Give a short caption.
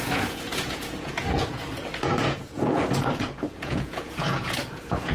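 Kitchen things being handled and put away on a wooden counter: plastic and glass containers knocking and clunking as they are picked up and set down, mixed with the rustle of plastic bags and packaging.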